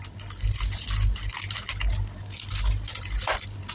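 Clear plastic wrapper crinkling and crackling as it is peeled off a small wrapped sweet, with one sharper crackle about three and a half seconds in.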